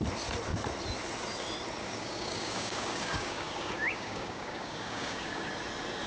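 A few knocks on a boat deck as a landed largemouth bass flops and is picked up, then a steady quiet outdoor hiss with one short rising chirp about three and a half seconds in.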